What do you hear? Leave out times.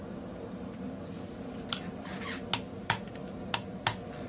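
Hand hammer striking red-hot mild-steel tong jaws on a small steel anvil block.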